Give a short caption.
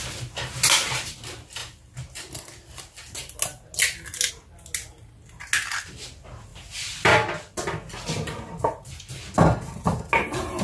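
Kitchen utensil clatter: a knife and a wooden cutting board knocking and scraping against a glass mixing bowl as chopped spring onions are pushed in, with irregular sharp knocks.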